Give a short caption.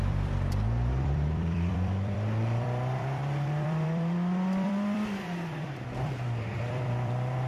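Fiat 850 Sport Spider's small rear-mounted 903 cc four-cylinder engine, heard from the open cockpit.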